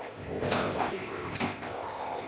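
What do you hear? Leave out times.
Automatic sachet packing machine for chili sauce running.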